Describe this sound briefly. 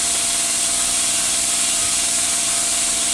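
Cup-fed paint spray gun spraying primer.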